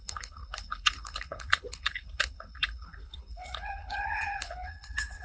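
A rooster crowing once, a call of about two seconds that starts near the middle and tails off downward, over the steady small wet clicks of young macaques chewing jackfruit.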